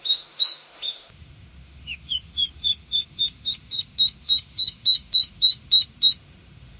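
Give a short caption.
Duckling crying.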